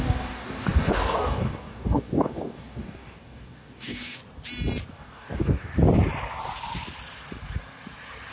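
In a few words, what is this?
car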